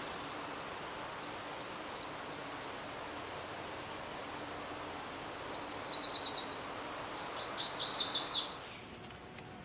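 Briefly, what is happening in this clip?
Blackburnian warbler singing: three very high, thin songs of quickly repeated notes.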